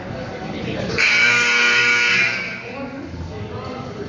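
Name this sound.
buzzer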